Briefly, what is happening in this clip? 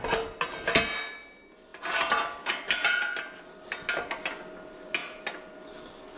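Steel plates and brackets clanking and knocking as they are handled and fitted, with a few short metallic rings.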